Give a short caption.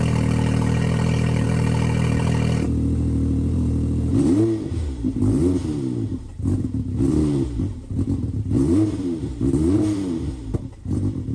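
2020 Can-Am Maverick X3 Turbo's turbocharged three-cylinder engine running through an Ironclad Industries Reaper exhaust, a 3-inch catless downpipe and non-resonated valved muffler.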